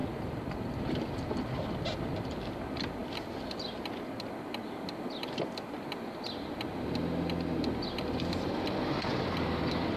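Car engine and road noise heard from inside the cabin while driving slowly, with scattered small clicks and knocks. About halfway through, a steady engine hum with a slowly shifting pitch comes up.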